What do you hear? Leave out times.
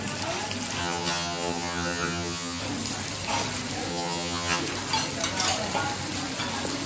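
Bánh xèo batter sizzling as it fries in small black pans over gas burners, with occasional sharp clinks of metal utensils.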